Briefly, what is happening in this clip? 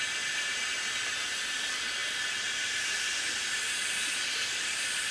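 A steady, unbroken hiss, like air or spray escaping under pressure.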